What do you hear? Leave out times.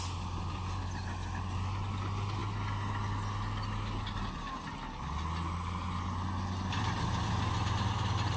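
Heavy diesel engine of an earthmoving machine running.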